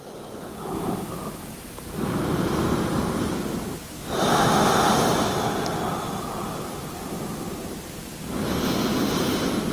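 A woman breathing slowly and deeply, several long breaths in and out, the loudest about halfway through.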